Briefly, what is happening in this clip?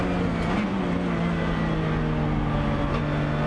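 Porsche 997 GT3 Cup's naturally aspirated flat-six race engine at full throttle, heard from inside the cockpit.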